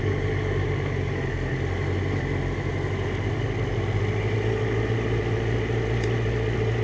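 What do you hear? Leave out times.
Motorcycle engine running as the bike is ridden at low speed.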